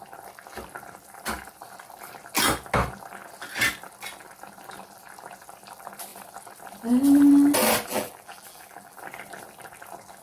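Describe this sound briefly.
Metal cookware clatter: a saucepan, its lid and utensils knocking and scraping in a series of separate clanks and a few longer scrapes, over a faint steady hum.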